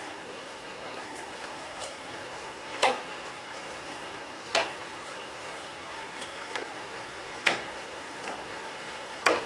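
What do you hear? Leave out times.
A knife stabbing repeatedly through a fully charged lithium polymer pouch cell into a wooden workbench: sharp, irregular knocks.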